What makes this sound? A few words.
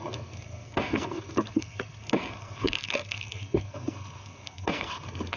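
chopping bamboo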